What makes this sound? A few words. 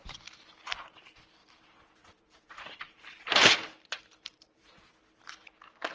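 rustling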